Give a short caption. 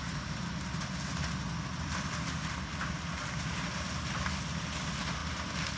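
Yanmar HS2000 sugarcane harvester running, a steady low engine drone under a dense crackle of cane being cut and chopped.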